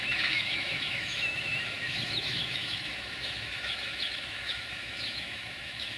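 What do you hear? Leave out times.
Duewag class 628 diesel multiple unit pulling away, its diesel engine drone and wheel rumble fading as it recedes.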